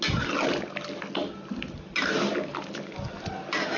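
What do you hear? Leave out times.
Metal spatula stirring chicken pieces through thick coconut-milk sauce in a wok.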